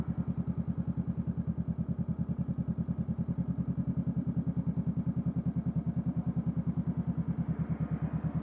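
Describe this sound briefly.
Honda Rebel 500's parallel-twin engine idling steadily at a standstill, an even low pulse of exhaust beats.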